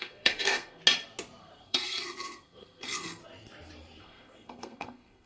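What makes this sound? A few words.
spoon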